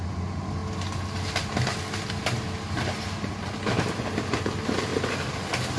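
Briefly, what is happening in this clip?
Hitachi Zaxis 210F amphibious excavator's diesel engine running steadily.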